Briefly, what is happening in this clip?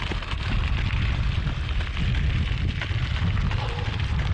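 Wind buffeting the microphone of a camera carried by a running person: an uneven low rumble with scattered small crackles.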